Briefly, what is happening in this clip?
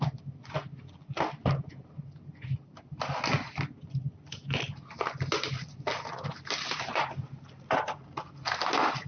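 Hockey card hobby box being opened and its packs torn open by hand: cardboard and foil wrappers rustling, crinkling and tearing in irregular bursts.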